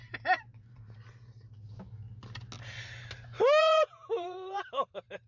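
A woman chews a mouthful of collard greens with faint mouth clicks, then lets out one loud, high "Woo!" of delight about three and a half seconds in, followed by a few short "mm" sounds. A low steady hum runs underneath.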